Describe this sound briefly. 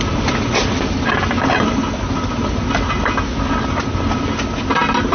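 Metal cooking pots and lids being handled, with scattered clinks and knocks, over a faint steady sizzle.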